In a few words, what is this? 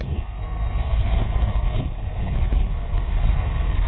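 quadcopter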